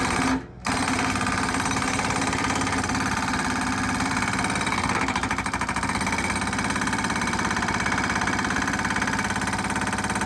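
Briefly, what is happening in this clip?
Hydraulic breaker on a compact track loader hammering concrete foundation slab with rapid, steady blows.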